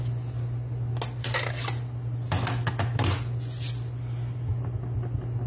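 Plastic clicks and knocks as an ink pad case is opened and a clear stamp on an acrylic block is handled on a wooden tabletop, the loudest knock about three seconds in. A low steady hum runs underneath.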